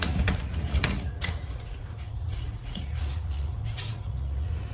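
Light clicks and taps of metal lathe parts being handled by hand, a few in the first second and a half, then faint scattered ticks over a low steady hum.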